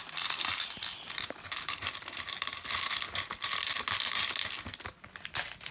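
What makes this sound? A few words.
plastic beads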